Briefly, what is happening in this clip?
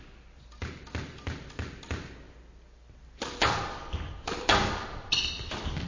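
A squash rally: the ball cracking off rackets and the walls of a glass court, with short high squeaks of shoes on the court floor.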